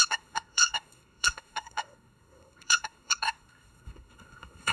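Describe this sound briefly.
Rubber squeaky toy squeaked in quick clusters of two to five as a small black dog chews it.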